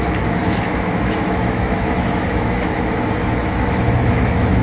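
A steady low hum of mechanical background noise.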